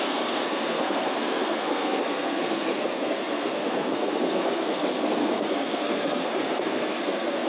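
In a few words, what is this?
sea waves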